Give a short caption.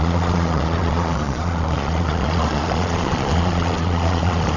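A boat's motor running steadily at trolling speed as a low, even hum, with water rushing along the hull.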